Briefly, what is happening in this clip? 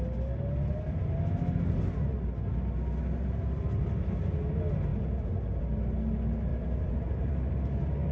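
Scania DC9 9-litre five-cylinder engine and ZF Ecomat 5-speed automatic gearbox of a Scania N94UB OmniCity bus, heard from inside the saloon: a deep engine drone under a gearbox whine that rises as the bus accelerates.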